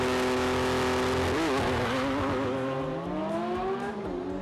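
Lamborghini Aventador SVJ's V12 holding steady revs, then accelerating hard away: the pitch climbs, drops briefly at a gear change a little after four seconds in, and climbs again.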